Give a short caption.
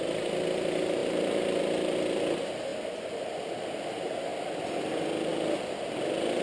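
Go-kart engine heard from on board, its note rising repeatedly as it accelerates and dropping back as the throttle is lifted for the corners.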